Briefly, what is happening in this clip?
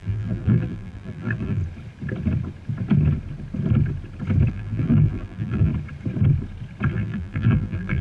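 Kayak moving through calm water under its own power.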